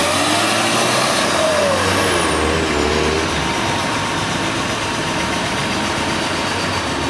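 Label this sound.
engine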